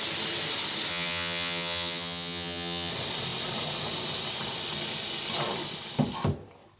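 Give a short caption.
Kitchen tap running hard into a stainless steel sink to fill it with water.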